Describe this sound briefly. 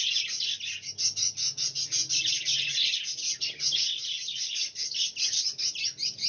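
Budgerigars chattering and chirping rapidly.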